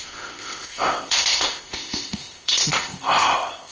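Hands slapping aftershave onto the face and neck: a quick run of sharp slaps a little over a second in and another couple near three seconds.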